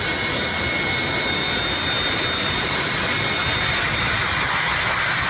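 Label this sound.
jet engine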